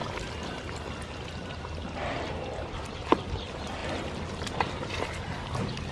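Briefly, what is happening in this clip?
Coconut milk poured into a pot of cooking chicken curry.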